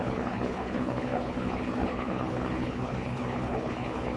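Steady low machine hum with an even hiss, a running appliance in the room; nothing else stands out.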